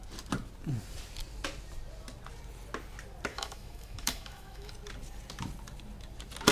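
Irregular light clicks and taps of a laptop charger's cable and plug being handled against the desk and laptop, with one sharper click near the end.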